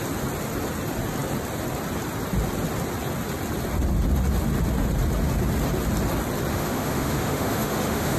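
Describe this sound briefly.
Heavy rain pouring steadily.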